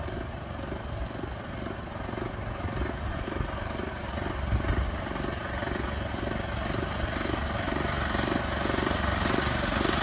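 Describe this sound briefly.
Small carbureted gasoline engine of a motorized vintage pedicab running as the pedicab rides up, growing steadily louder as it nears.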